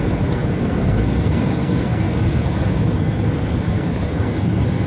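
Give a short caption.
Vehicle interior noise while driving on a wet motorway: a steady low engine and road hum with tyre noise.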